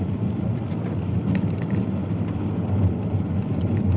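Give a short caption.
Car driving on a gravel road, heard from inside the cabin: a steady low rumble of engine and tyres on gravel, with a few faint sharp ticks.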